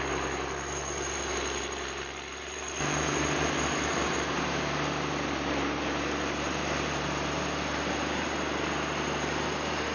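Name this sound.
forwarder engine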